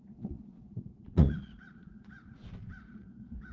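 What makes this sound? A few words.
handling knocks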